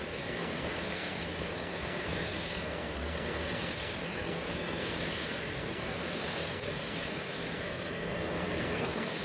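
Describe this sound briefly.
Compressed-air gravity-feed paint spray gun hissing steadily as it atomises paint onto car body panels.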